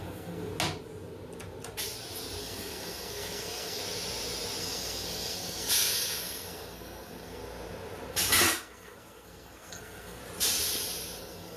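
Toilet in an M7 railcar restroom flushing. A sharp click comes about half a second in, a hiss rises about five and a half seconds in and fades, and a loud short whoosh about eight seconds in is the loudest sound, with a further fading hiss a couple of seconds later. The train's steady hum runs underneath.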